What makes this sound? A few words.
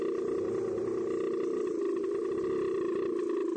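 motorcycle engine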